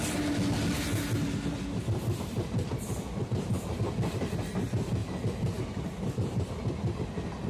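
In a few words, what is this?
passenger train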